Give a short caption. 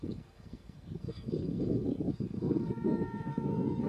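Passenger express hauled by a WAP-4 electric locomotive passing close by.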